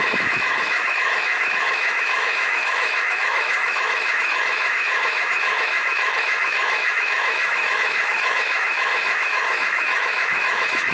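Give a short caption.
Diode laser cutter working through a card disc, its fan and stepper motors fast-forwarded eightfold, so the running hum comes out as a high, rapidly fluttering whine.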